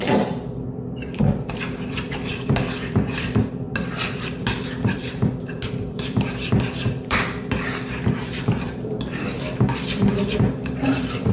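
A utensil clinking, tapping and scraping against a bowl in irregular strokes as egg salad is mixed and chopped, over a low steady hum.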